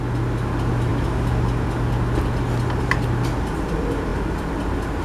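Room tone: a low steady hum under a faint even hiss, with a few light ticks. The hum stops about three seconds in.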